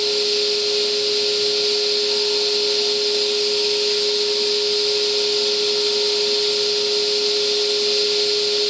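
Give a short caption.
Table saw switched on after a few faint knocks.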